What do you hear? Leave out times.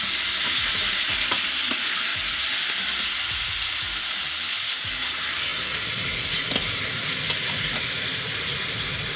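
Meat and onions sizzling in a stainless steel pot, a steady hiss, with a few small knocks as potato chunks are cut off with a knife and dropped in.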